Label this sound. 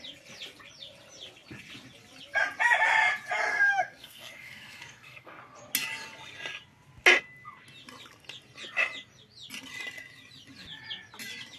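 rooster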